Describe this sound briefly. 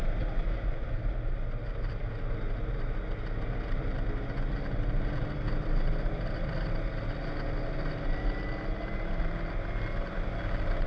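A Porsche 944's 2.5-litre four-cylinder engine heard from inside the cabin, driven hard on a race track: the revs climb again and again through the gears, dropping briefly at each shift.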